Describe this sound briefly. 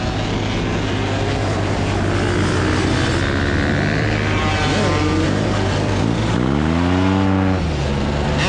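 Motorbike engines running.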